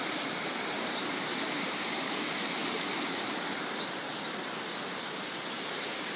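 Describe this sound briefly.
Steady rush of running water, an even hiss with no distinct events.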